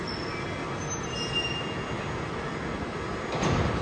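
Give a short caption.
London Underground 1973 Stock tube train running into a station platform and braking to a stop.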